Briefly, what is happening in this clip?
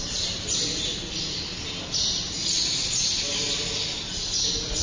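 Birds chirping.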